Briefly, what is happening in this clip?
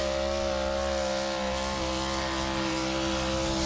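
Pickup truck engine running hard at steady revs under full load as it drags a weight-transfer sled down a pull track.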